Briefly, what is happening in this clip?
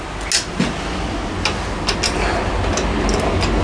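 Light metallic clicks and clinks of bolts being handled and fitted into a motorcycle engine crankcase.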